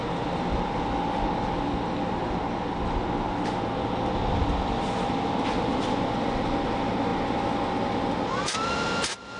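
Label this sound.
power tool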